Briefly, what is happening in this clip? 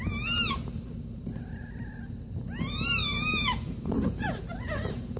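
Newborn kittens mewing: a string of short, high-pitched cries, each rising and falling.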